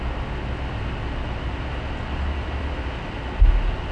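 Steady faint hiss of microphone and room noise, with one low thump about three and a half seconds in.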